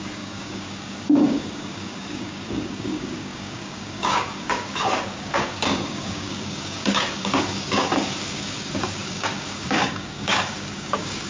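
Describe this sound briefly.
Food sizzling in a pan with a steady hiss.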